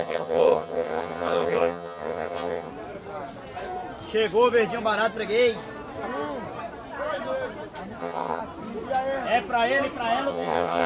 R. Act, Cachoeira - BA, Brasil - Feira, Vendedor de tempero - Market Place, green seasoning salesman
Feira, sábado de manhã, um feirante vende tempero verde.
Market Place, Saturay morning, a salesman sells green seasoning.